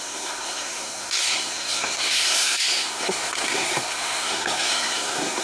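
Handling noise from a vinyl top being positioned on a car roof: two short rustling swishes of the sheet, then several sharp clicks.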